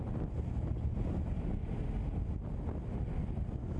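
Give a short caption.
Yamaha MT-07's parallel-twin engine accelerating at highway speed, its pitch climbing in several rising sweeps as it pulls up through the gears, under heavy wind noise on the microphone.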